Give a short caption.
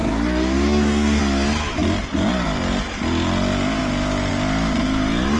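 Beta RR 250 Racing two-stroke enduro engine, fitted with an S3 high-compression head, revving up and down continuously as the throttle is worked on an uphill trail, its pitch rising and falling over and over.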